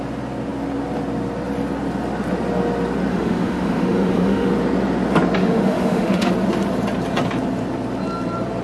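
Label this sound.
skid-steer loader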